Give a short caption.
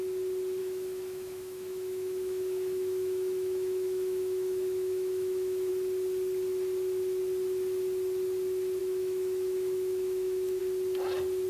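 Technics RS-B100 cassette deck's built-in test oscillator putting out a steady 400 Hz calibration tone, used for setting record level and bias.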